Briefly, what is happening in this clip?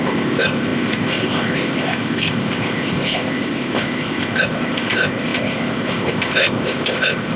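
ATM keypad beeping as its buttons are pressed.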